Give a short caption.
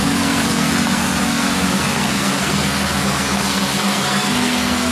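Steady rain falling, an even hiss.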